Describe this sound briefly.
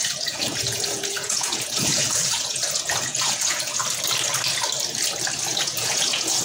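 Tap water running into a sink while a whole fish is rinsed by hand under it, with small splashes and knocks throughout.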